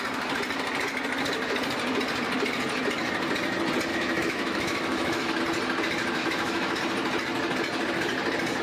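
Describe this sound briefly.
Massey Ferguson 1035 DI tractor's Simpson three-cylinder diesel engine running steadily at an even speed.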